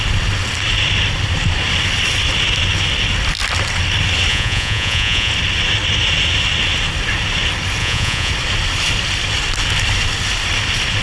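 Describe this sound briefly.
Whitewater rapids rushing and splashing around a kayak being paddled through them, with a low rumble on the microphone.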